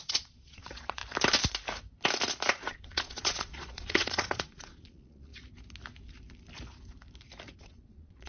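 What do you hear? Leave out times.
A thick, juicy jelly slime squished and kneaded by hand, giving clusters of crackling bubble pops in bursts with quieter squishing between.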